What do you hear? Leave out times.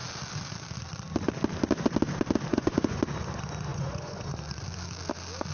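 Fireworks going off in a continuous dense run of rapid pops and crackles.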